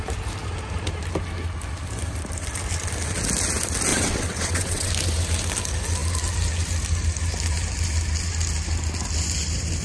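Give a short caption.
RC crawler's electric motor and geared drivetrain whining as it works up a steep bank.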